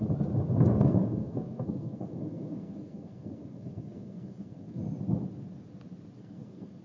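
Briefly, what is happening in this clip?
Thunder rumbling.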